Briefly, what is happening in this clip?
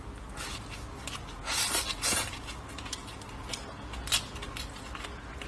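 Close-miked mouth sounds of eating rice noodles.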